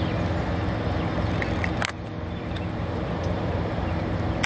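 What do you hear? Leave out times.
Steady low machine hum with a background noise haze.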